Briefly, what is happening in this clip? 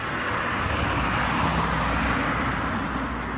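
A small hatchback car driving past.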